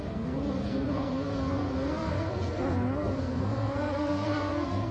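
Autocross race car engines running hard, their pitch swinging up and down as they rev, with more than one engine heard at once.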